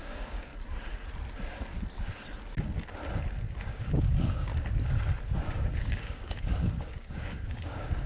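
A mountain bike rolling over a loose gravel track, its tyres rumbling and the frame jolting over stones, with wind buffeting the microphone. The rumble grows rougher and louder for a few seconds in the middle.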